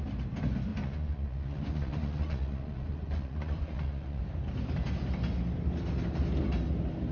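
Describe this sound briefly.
Freight train boxcars rolling past at steady speed: a continuous low rumble of steel wheels on rail with a running patter of clicks as the wheels pass over rail joints.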